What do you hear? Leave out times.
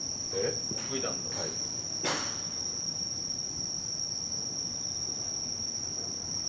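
Night insects trilling in one steady high tone, with the sharp click of iron shots striking golf balls at a driving range.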